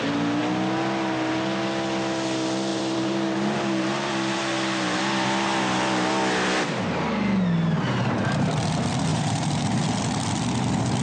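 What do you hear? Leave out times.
Four NoHemi competition pulling tractor's engine running hard through a pull.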